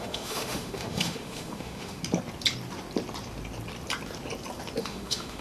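People chewing and biting food close to the microphone, with irregular small crunches and mouth clicks.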